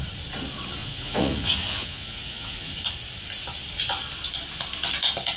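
Sun-dried raw chickpeas deep-frying in hot oil: a steady sizzle with scattered sharp pops as the chickpeas crack open.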